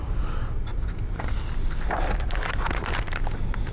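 A hand gently patting the paper pages of a picture book, a scatter of soft taps, and the page being turned.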